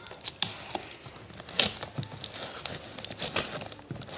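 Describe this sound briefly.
Snap-off utility knife slicing through brown packing tape on a taped plastic box, and the tape being peeled back, in irregular scratches and crinkles.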